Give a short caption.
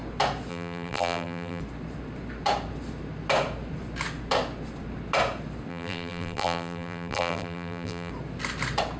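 Blitz chess.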